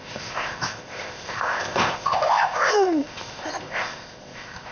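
Young baby cooing and babbling: a few short vocal sounds gliding up and down in pitch, loudest between about two and three seconds in.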